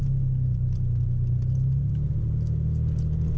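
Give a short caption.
Toyota Tacoma's exhaust heard from inside the cab while the truck drives.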